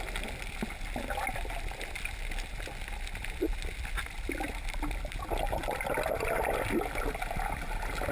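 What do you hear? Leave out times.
Water gurgling and bubbling around a camera held at and just below the sea surface while snorkeling.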